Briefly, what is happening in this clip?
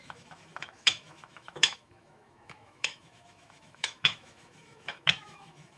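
Wooden rolling pin rolling out a small round of dough on a stone worktop.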